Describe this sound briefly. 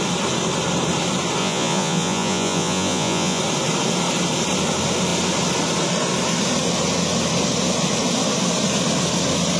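Kubota combine harvester's diesel engine and machinery running steadily as it cuts standing maize, a constant low hum under an even mechanical noise.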